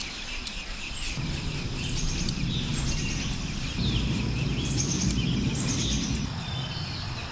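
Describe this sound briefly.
Woodland birds chirping and singing over a steady high insect hum, with stretches of low rumbling noise.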